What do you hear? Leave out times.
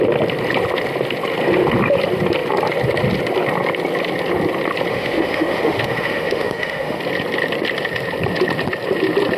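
Water sloshing and gurgling, heard underwater.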